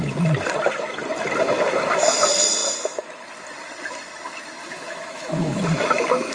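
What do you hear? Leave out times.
Scuba diver's regulator breathing underwater: a few slow breaths, each a rush of exhaled bubbles with a short high hiss from the regulator, over a steady watery hiss.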